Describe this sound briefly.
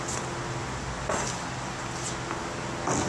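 Tennis balls hit with a racket and bouncing on a hard court.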